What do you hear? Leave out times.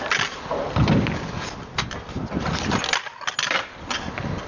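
Stunt scooter on concrete skatepark ramps.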